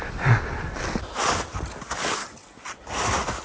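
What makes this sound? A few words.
footsteps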